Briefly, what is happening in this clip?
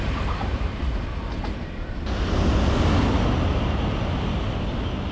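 Shinkansen bullet trains running past.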